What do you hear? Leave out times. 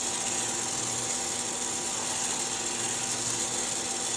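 Hottop home coffee roaster running its cooling cycle: the cooling fan and tray-stirring motor run steadily with a hum and hiss as the roasted beans are swept around the cooling tray.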